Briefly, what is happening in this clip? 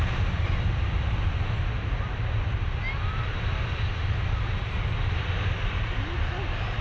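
Boeing 747-400's four turbofan engines running at high power on the runway.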